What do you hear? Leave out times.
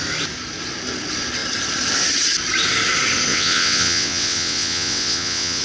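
Electric 1/10-scale RC drift car running on wet pavement: a high hissing whine from its motor, drivetrain and tyres that swells and fades several times as the throttle is worked.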